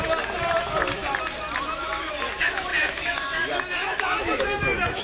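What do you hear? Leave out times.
Many voices at once: spectators and young players calling out and chattering over one another at a children's football match, with some high-pitched shouts.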